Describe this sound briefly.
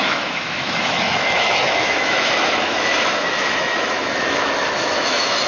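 Airbus A320 jet airliner passing low on final approach.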